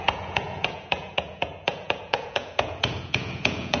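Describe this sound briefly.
A screwdriver jabbed repeatedly into the lid and inner hardener compartment of a PE 460 two-component adhesive can, piercing it so the two parts can mix. It makes one click.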